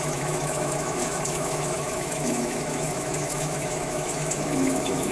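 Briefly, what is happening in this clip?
Kitchen tap with a spray head running steadily into a sink.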